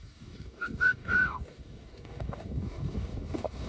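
A person whistling three short notes about a second in, the last one sliding down in pitch, over the crunch of footsteps on a gravel track.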